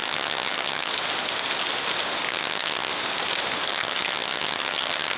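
Steady hiss of a trail camera's recording with a faint steady high whine, dotted with scattered light crackles.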